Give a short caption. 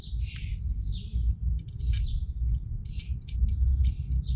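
Small birds chirping and calling again and again over a steady low rumble.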